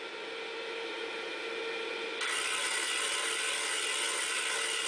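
Pittman 24 V DC motor running on reversed polarity, turning a rotary table backwards through a small pulley and belt on a 4-inch pulley: a steady mechanical whir with a faint whine. About two and a half seconds in it gets suddenly louder and brighter.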